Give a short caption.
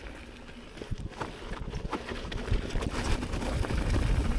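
Mountain bike riding a leaf-covered dirt trail: tyres running over dirt and leaves, with the bike clattering over rocks and roots and a low rumble that swells and fades.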